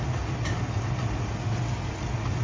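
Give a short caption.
Filet mignon frying in oil in a stainless pan, a steady sizzle with scattered small pops and crackles, over a steady low hum.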